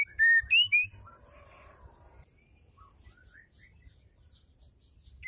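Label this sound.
shama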